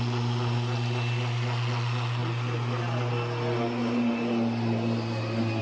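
Electric orbital sander with a vacuum dust-extraction hose running steadily while sanding car body panels: a constant motor hum over a broad whirring hiss, dipping briefly about four seconds in.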